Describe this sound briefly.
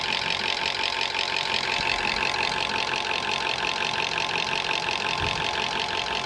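Toyota VVT-i engine idling with a fast, steady top-end knocking and rattle, heard close to the valve cover. It is a top-end noise that the mechanic puts down to poor maintenance.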